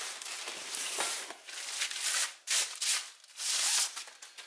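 Plastic bubble wrap and cardboard packaging rustling and crinkling in several bursts as a wrapped roll is pulled free of it, the loudest bursts from about two to four seconds in.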